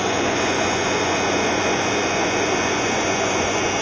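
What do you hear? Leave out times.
Large centrifugal air rotor fan starting on restricted power from a soft-start unit, with a heater in series holding it back.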